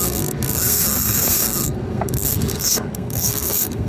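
Spinning reel being cranked to bring in a hooked fish, a rasping whir of gears and line in two long spells with a brief pause about two seconds in.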